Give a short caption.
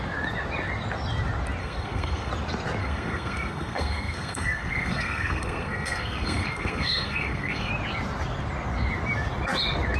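Outdoor ambience of small birds chirping here and there over a steady faint hiss, with a few sharp clicks.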